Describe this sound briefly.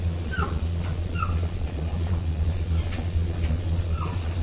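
A series of five short, falling animal calls.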